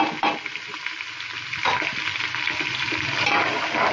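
Onions and ginger-garlic paste frying in ghee in an aluminium pressure cooker, sizzling as ground spices are tipped in and stirred with a steel slotted spoon. The spoon clicks sharply against the pot a few times, and the sizzle grows louder about two seconds in.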